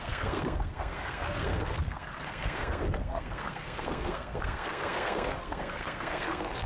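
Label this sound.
wading splashes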